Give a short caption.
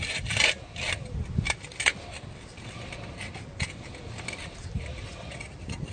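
Metal hand tool worked in a steady rhythm on the car's rear suspension.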